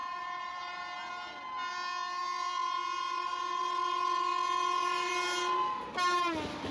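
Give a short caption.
Indian Railways express train passing at high speed. Its horn sounds one long steady chord, growing louder.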